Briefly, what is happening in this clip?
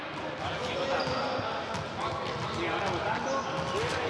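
Echoing sports-hall ambience of background voices.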